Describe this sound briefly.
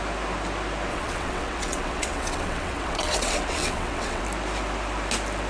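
Steady hum and fan noise of an induction cooktop running, under nuts frying in a pan.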